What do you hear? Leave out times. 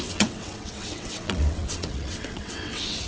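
Hands kneading a ball of pizza dough on a marble countertop: faint, irregular pats and presses of the dough, with a few sharper knocks scattered through.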